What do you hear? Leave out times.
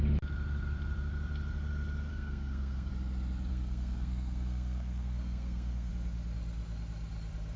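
Packard Clipper engine running. The revs climb and are held at a fast idle.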